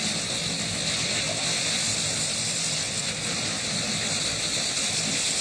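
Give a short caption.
Seawater churning and splashing in a steady, loud hissing roar as several southern right whales jostle and roll at the surface.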